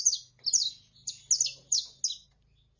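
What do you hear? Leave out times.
Saffron finches calling and singing: long runs of rapid, sharp, high chips.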